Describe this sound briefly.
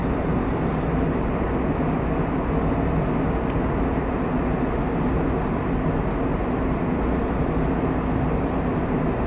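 Steady cabin noise of an airliner in cruise flight: the constant, unchanging sound of engines and airflow heard from inside the cabin.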